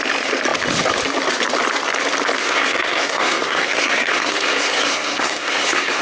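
Mountain bike riding a dirt trail: steady tyre noise with frequent short rattles and clicks from the bike over rough ground.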